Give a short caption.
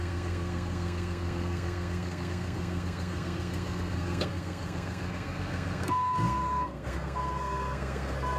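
Crawler bulldozer's diesel engine running steadily.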